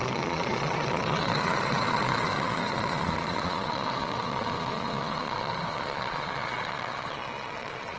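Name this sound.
coach engine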